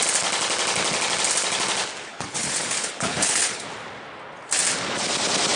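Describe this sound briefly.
Fully automatic fire from an HK MP5K-style submachine gun: long strings of rapid shots with only brief breaks.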